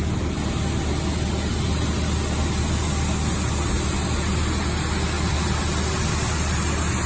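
Steady low drone and rushing noise of aircraft and ground equipment running on an airport apron, with a deep hum underneath and no change throughout.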